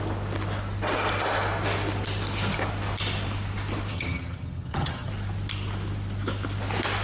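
Rustling and handling of a cardboard takeaway box, with a string of short light clicks and taps spread through, over a steady low hum.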